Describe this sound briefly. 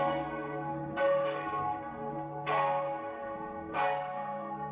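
Two church bells swinging and ringing together in a sammanringning, struck over and over with their long hum carrying under the strokes.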